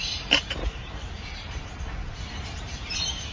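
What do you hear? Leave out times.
A small bird trilling.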